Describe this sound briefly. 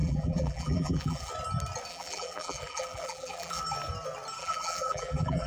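Livestock bells on a grazing flock of sheep and goats, ringing and clinking steadily, with gusts of wind rumbling on the microphone in several stretches.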